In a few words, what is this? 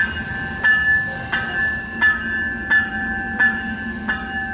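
train bell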